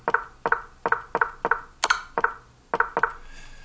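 An online chess board's move sound, a short wooden knock, played about ten times in quick succession as the game is stepped through one move at a time.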